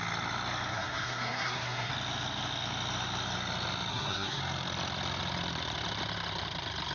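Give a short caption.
Diesel tractor engines running steadily under load.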